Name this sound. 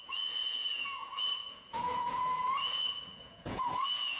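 steam whistle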